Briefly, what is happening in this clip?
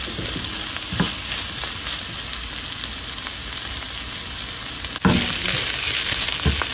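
Chopped chayote, onion and tomato sizzling in oil in a stainless steel kadai, sautéed dry without added water. A steady sizzle runs throughout.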